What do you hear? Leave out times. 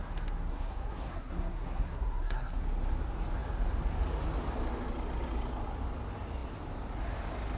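Steady low rumble of car engines and road noise in a slow city traffic jam, heard close up from a bicycle passing between lanes of cars.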